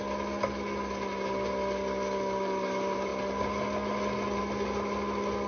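The battery-operated 1950s tin-litho Fishing Bears savings bank running: a steady mechanical hum from its battery-driven mechanism, with one small click about half a second in.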